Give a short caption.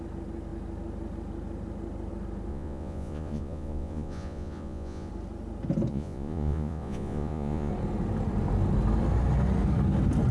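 Car engine idling with a steady low hum.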